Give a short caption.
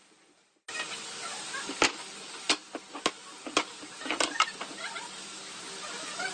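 Scattered knocks and clicks of tool work.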